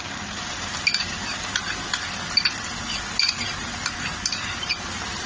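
Mixed vegetables stir-frying in oil in a frying pan: a steady sizzle with a scattering of sharp clicks and pops from about half a second in.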